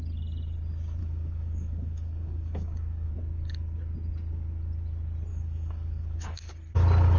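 Narrowboat's diesel engine running steadily while cruising, a low even thrum.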